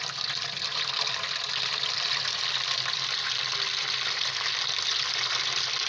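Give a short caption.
Two separate recordings of water rushing steadily.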